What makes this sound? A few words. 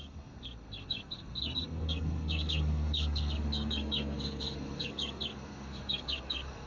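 songbird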